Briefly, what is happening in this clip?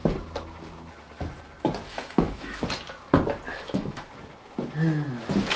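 Knocks and clunks of a large folded patio umbrella's pole and frame being carried into a wooden shed and set upright, mixed with footsteps on the shed floor.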